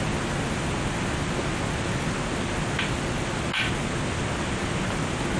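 Two small metallic clicks, a faint one about three seconds in and a sharper, louder one just before four seconds: a screwdriver and screw tapping against the metal chassis of a Marconi CR100 receiver as a screw is worked into the RF tag board. Otherwise only a faint steady hiss.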